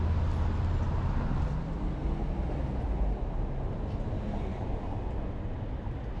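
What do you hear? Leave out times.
City street traffic: cars and buses running past in a steady rumble.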